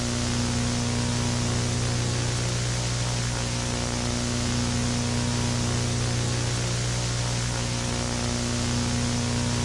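Steady electrical hum with a hiss of static, unchanging throughout.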